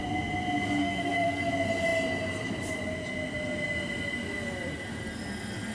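London Overground Class 378 Electrostar electric train braking into the platform: its traction motor whine falls steadily in pitch and fades out about four and a half seconds in as the train comes to a stand. A steady high-pitched squeal runs over the top.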